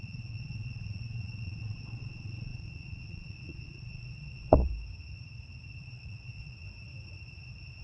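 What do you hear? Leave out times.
Steady, high-pitched insect drone.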